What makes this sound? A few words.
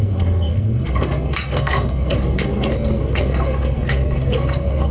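truck engine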